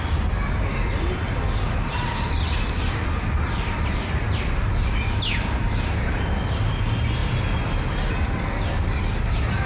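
Several birds chirping over and over in short falling calls, with one louder, longer downward call about five and a half seconds in, over a steady low rumble.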